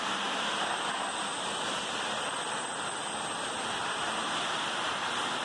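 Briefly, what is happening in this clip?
Pulling tractor's diesel engine at full throttle under heavy load while dragging a weight-transfer sled: a loud, steady, dense noise with a thin high whine held over it.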